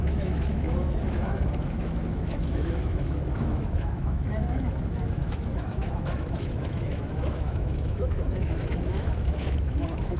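Outdoor street ambience: indistinct voices of passers-by over a steady low rumble.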